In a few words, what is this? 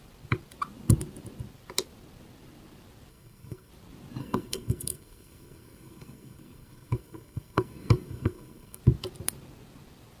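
lock pick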